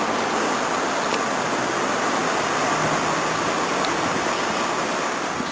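Steady roar of city street traffic, easing slightly near the end.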